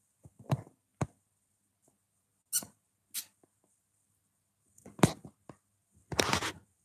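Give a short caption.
Pomeranian puppy rooting and pawing at a bed sheet: short scratching and rustling noises, about eight of them.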